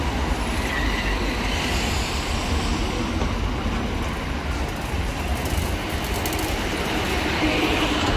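Road traffic on a busy city street: a steady rumble of passing cars, buses and motorbikes.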